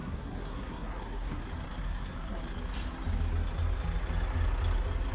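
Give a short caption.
Truck diesel engine sound from a radio-controlled model Mercedes Arocs 6x6 dump truck, running steadily as a low rumble.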